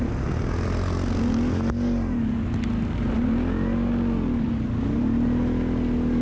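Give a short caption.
ATV engine running under way, its pitch rising and falling again and again as the throttle is opened and eased off.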